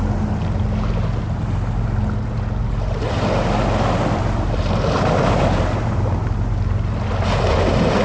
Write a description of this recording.
The beach here faces open sea. Bu the waves bring in all the leftovers the city of Istanbul couldn digest. The peaceful sound of a beach plastered with old floor tiles and irrecognizable plastic fragments of the worlds daily diet.